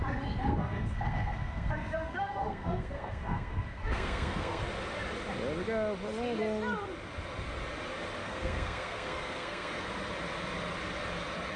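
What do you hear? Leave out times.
Riding the Dumbo the Flying Elephant ride.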